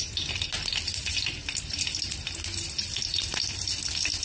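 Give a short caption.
Rice-flour-coated surmai (king mackerel) slices shallow-frying in hot oil in a pan: steady sizzling with dense crackling pops.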